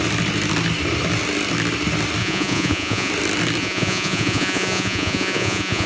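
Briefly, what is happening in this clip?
Hamilton Beach electric hand mixer beating sweet potato pie filling in a mixing bowl.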